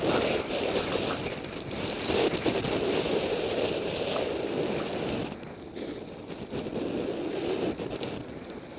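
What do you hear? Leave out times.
Snowboard sliding and turning through snow: a rushing hiss that swells and fades with each turn, with wind buffeting the microphone.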